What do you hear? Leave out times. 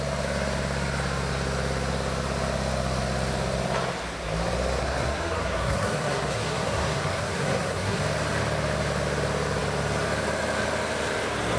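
Diesel engine of a wheeled forestry skidder running under load as it drives through deep mud, its engine note shifting up and down several times.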